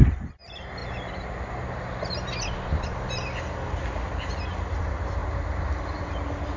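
Scattered bird calls over a steady low outdoor rumble, with a single thump just after the start.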